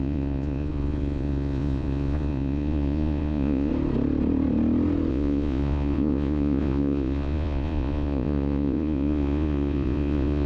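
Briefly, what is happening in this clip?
Dirt bike engine running while riding. Its pitch rises and falls over and over as the throttle is opened and closed.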